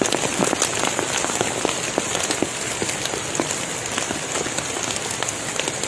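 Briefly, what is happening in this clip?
Steady rain falling on forest foliage and leaf litter, an even patter with many close drops ticking.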